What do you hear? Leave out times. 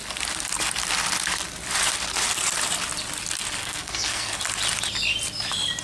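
A bamboo stick scraping the flesh off a fish against a bamboo board, in repeated short scraping strokes.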